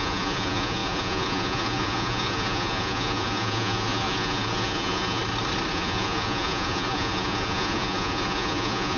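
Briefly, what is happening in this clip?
Heavy machinery engines idling steadily with a low hum.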